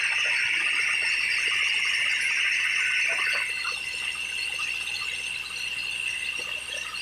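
Band sawmill blade cutting through a log as it is pushed along on the carriage: a steady, high-pitched rushing noise that eases slightly about halfway through.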